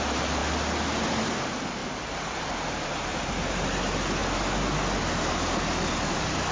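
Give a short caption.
Lada Niva off-roaders driving through a deep muddy puddle: engines running under load while muddy water splashes and surges around the wheels.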